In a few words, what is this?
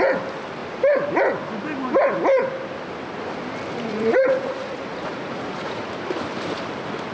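dog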